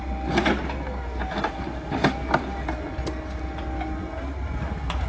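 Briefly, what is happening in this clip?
Diesel engine running with a steady low hum, punctuated now and then by sharp metallic clanks.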